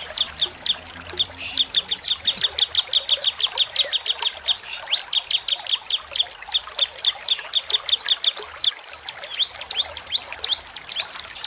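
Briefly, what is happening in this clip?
Bar-winged prinia (ciblek) singing persistently: fast, high, chattering repeated notes, broken by longer runs of very rapid identical notes.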